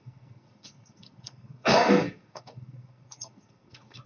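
A single short cough about two seconds in, among scattered light computer keyboard and mouse clicks.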